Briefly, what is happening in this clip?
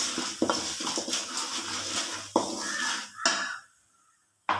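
Ground curry leaf powder tipped from a steel tumbler into hot oil in a kadai, sizzling, with sharp knocks as the tumbler taps against the pan.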